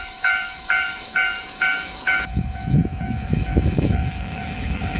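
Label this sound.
train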